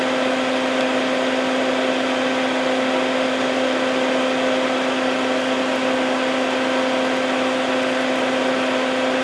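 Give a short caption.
Solder fume extractor fan running steadily: an even whir with a constant hum.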